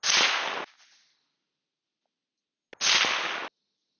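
Two shots from a Radical Firearms integrally suppressed 5.56/.223 AR-15, about two and a half seconds apart. Each is a sharp crack that trails off in a short echo. One reads about 118 dB peak on a sound meter a metre to the side of the muzzle.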